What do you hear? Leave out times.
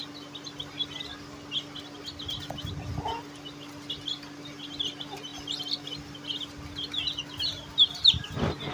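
Newly hatched chicks peeping: many short high cheeps overlapping one after another, over a steady low hum, with a few soft knocks.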